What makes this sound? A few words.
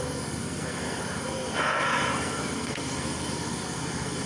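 breathing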